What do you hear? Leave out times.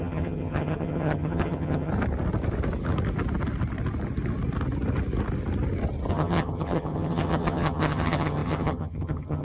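Wind buffeting the microphone over the steady running of a Honda Africa Twin's parallel-twin engine, riding along on a dirt road.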